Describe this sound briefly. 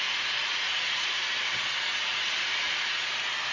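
Shark FlexStyle air styler with its round brush attachment running: a steady rush of blown air over a faint motor hum, as it is drawn through a section of hair.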